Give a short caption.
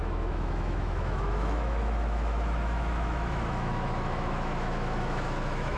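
Universal U650 tractor's four-cylinder diesel engine running steadily while pulling a seed drill.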